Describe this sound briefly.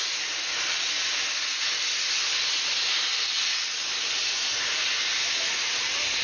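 Steam hissing steadily from the open cylinder drain cocks of AD60-class Beyer-Garratt steam locomotive 6029 as it moves slowly off.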